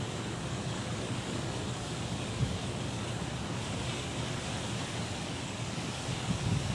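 Sea surf breaking and washing over rocks as a steady rush, with wind rumbling on the microphone. A short bump sounds once about two seconds in.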